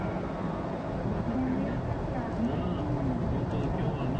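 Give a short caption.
Steady road and engine noise inside a moving car, with voices talking over it.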